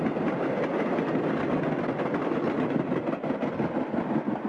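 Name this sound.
passenger train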